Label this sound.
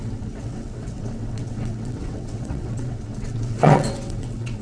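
fire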